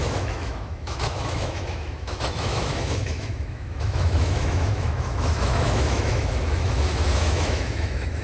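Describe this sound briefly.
Intermodal freight train passing close by: steel wheels rumbling and clacking steadily as trailer flatcars and double-stack container cars roll past.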